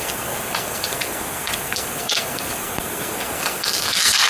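Handling noise as a battery pack goes into a jacket's inside pocket: scattered light clicks and taps, one sharper click about three seconds in, then a short burst of fabric rustling near the end.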